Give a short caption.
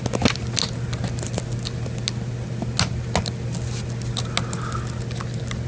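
Small, sharp, irregular clicks, about eight of them, as a thin pick works the plastic retainer clip of a ThinkPad T440s key. The clip is not seating under its hook. A low, steady hum runs underneath.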